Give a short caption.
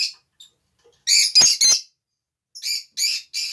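Rosy-faced lovebirds giving short, shrill chirps in quick groups of about three.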